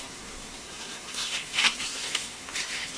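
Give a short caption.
A sheet of paper being folded by hand on a cutting mat: irregular rustles and crinkles as it is lifted and turned, with fingertips pressing and sliding along the creases.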